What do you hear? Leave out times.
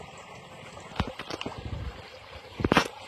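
Water rushing and churning steadily in a narrow grassy stream channel.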